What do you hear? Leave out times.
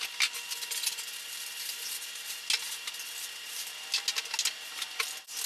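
Sped-up sound of parts being unpacked by hand: quick clicks, taps and crinkling of plastic wrapping as foam floats and small hardware are handled, high-pitched and thin from the fast-forward.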